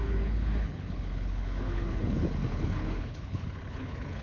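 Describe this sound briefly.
Heavy diesel earth-moving machinery running under load.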